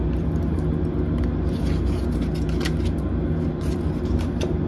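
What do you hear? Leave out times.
Tarot cards being handled and laid down: scattered soft taps and slides of card stock.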